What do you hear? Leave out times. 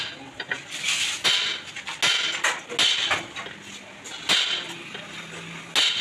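Hammer blows driving a new bush into the bore of a Mahindra 575 DI tractor's front axle, fitted in place of worn-out bushes: about eight sharp metal knocks at uneven intervals, with fainter taps between.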